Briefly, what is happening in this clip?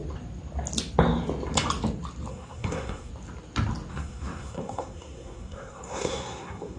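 Close-miked eating sounds of a person eating chicken curry and rice by hand: chewing and biting, with many scattered short wet clicks and smacks.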